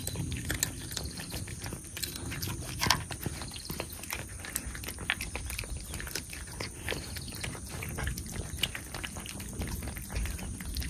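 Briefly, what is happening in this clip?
Cats chewing and crunching their food: faint, irregular clicks and ticks that go on and off throughout.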